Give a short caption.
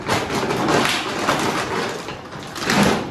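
Wet cleaning wipe rubbed back and forth across a tabletop, a series of short swishing strokes.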